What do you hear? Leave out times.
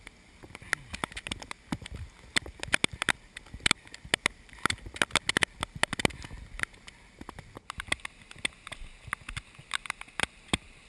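Rapid, irregular knocks and scrapes of a camera being jostled as its wearer scrambles up a wet rock ledge, over rushing flood water.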